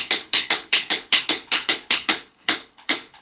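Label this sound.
hammer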